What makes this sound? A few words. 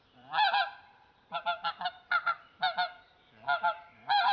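goose call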